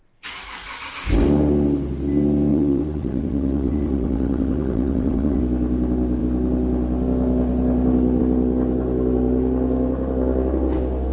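2011 Infiniti G37S's 3.7-litre V6, fitted with 3-inch intakes, is cranked by the starter about half a second in and catches almost at once. It flares up briefly, then settles into a steady idle.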